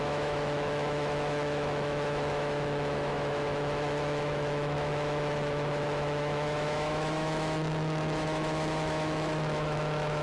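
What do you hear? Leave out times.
Electric motor and propeller of a HobbyKing SkyEye FPV plane, picked up by the onboard camera's microphone: a loud, steady drone that holds at cruise throttle.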